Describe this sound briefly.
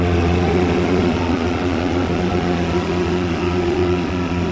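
Volvo crawler excavator's diesel engine running steadily under digging load.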